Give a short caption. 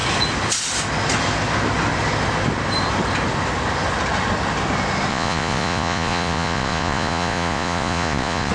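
Freight train cars rolling slowly past with a diesel locomotive's steady rumble.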